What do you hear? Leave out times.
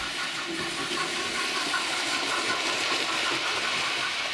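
Sound-fitted (DCC) model steam locomotives playing steam sounds through their onboard speakers.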